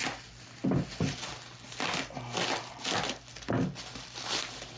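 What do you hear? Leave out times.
Plastic packaging crinkling and rustling in irregular bursts as toy accessories are unwrapped by hand, with a few soft knocks.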